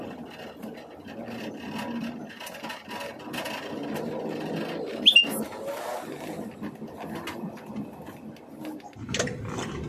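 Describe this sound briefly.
Traffic and street noise heard from inside a slowly moving car, an uneven murmur and rumble with no words.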